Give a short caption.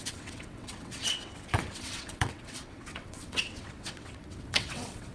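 A basketball being dribbled on concrete.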